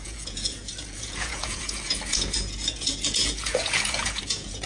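Wire balloon whisk stirring pear purée, milk and cornflour in a stainless steel saucepan: a soft swishing broken by irregular clicks of the wires against the pan, busier in the second half.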